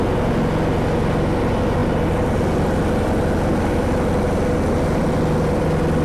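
John Deere D105A riding mower's engine running steadily under mowing load, with its deck blades driven by a newly fitted belt.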